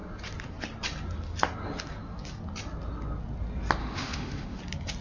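Handling of a cardboard battery box and its packaging: irregular light rustles and clicks, with two sharper ticks about one and a half and three and a half seconds in, over a low steady rumble of distant traffic.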